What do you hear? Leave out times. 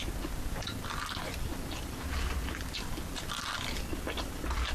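A person chewing a mouthful of food close to the microphone.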